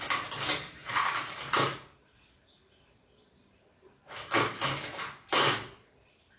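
Hand tools being rummaged through: two stretches of clattering and scraping, about two seconds apart, with quiet between.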